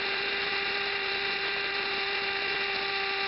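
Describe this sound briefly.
A model aircraft's motor and propeller whining steadily in flight, heard from a camera mounted on the wing.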